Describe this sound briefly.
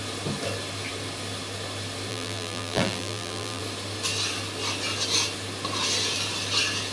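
Chopped garlic sizzling in hot oil in a black wok, with a slotted metal spatula stirring and clicking against the pan.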